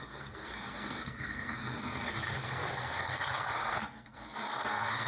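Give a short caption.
Lima HO-scale model of a DB V 221 diesel locomotive running on its track, freshly lubricated: a noisy whirring hum from its electric motor and gears.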